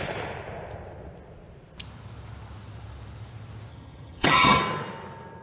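Echo of a black-powder revolver shot fading away, a small click about two seconds in, then a second shot from the Pietta 1858 Remington .44 cap-and-ball revolver a little after four seconds in, followed by a ringing tone that fades over about a second.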